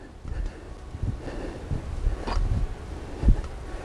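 Wheel hoe pushed along through soft garden soil, cutting a furrow: an uneven low rumble of the wheel and digging shank working through the dirt, with footsteps and a few soft knocks and scuffs.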